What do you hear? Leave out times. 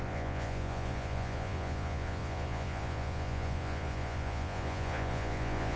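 Steady low rumble of a running vehicle engine, even in level throughout.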